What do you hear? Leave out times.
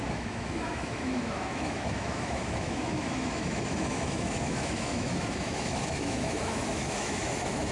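N700S Shinkansen train pulling away slowly: a steady rumble and clatter of the carriages rolling over the rails, with a steady hum underneath.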